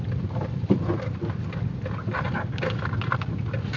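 Wet nylon fishing net being handled by hand while a crab is worked out of the mesh: faint, irregular pattering and small clicks, over a low steady rumble.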